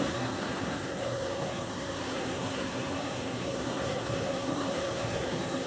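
A steady rush of moving air, like a fan or blower, with a faint steady hum under it.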